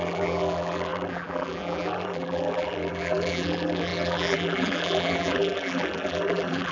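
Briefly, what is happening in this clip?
Car doing donuts: the engine is held at high revs with the tyres spinning and squealing.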